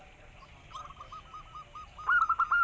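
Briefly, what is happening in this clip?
Zebra dove (perkutut) cooing.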